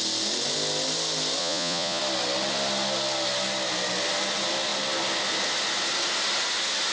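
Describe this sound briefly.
Supercharged engine of a two-wheel-drive pulling truck running flat out under load as it pulls the sled, with the tires spinning.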